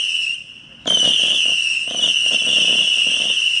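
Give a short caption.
Myth And Mayhem firework barrage firing a rapid, near-continuous volley of whistling shots: a shrill whistle made of many short falling strokes, with sharp pops through it, breaking off briefly a few times.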